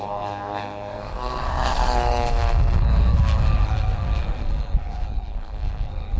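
Engine and propeller of a large-scale radio-controlled propeller airplane flying past overhead. Its pitch drops at about two to three seconds in as it passes, then its steady drone carries on as it flies away, over a low rumble that grows louder from about one and a half seconds in.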